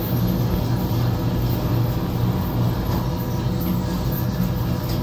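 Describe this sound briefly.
Steady low machine hum, with a few light taps.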